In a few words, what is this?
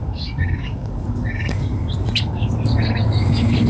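turkey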